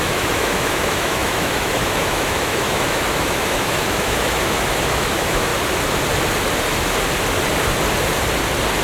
lippstadt, am siek, canou drivers on the river
a group of young canou drivers rehearse loopings with their small kajak boaats
soundmap nrw - social ambiences and topographic field recordings
Lippstadt, Germany